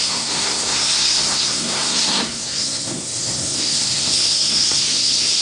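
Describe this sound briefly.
Plasma cutter torch cutting through sheet steel, giving a steady, loud hiss of its air and arc.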